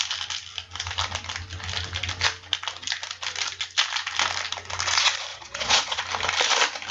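Crinkling and crackling of a trading-card pack wrapper as it is torn open and handled, with cards rustling.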